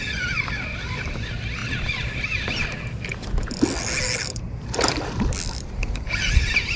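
Wind rumbling on the microphone while a Shimano Stradic 2500 spinning reel is cranked to retrieve line, with a few short high hissing bursts in the second half.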